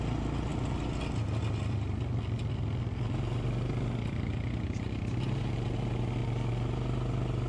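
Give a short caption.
Quad bike engine running under way while riding over sand.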